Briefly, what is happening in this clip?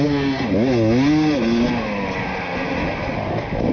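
Enduro dirt bike engine heard up close from on board, revving up and dropping back again and again as it is ridden along a dirt trail.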